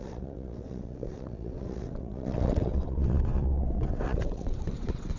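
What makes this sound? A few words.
wind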